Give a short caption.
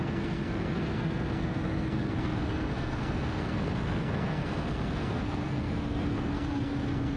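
BMW S1000RR's inline-four with an Akrapovic slip-on exhaust, cruising at steady, moderate revs with wind rushing past.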